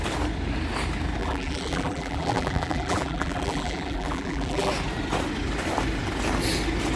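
Fire engine's diesel engine running steadily, a continuous low rumble.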